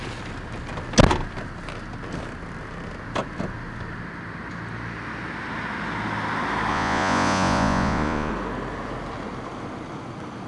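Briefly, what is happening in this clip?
Chevrolet SUV engine running as the vehicle drives in.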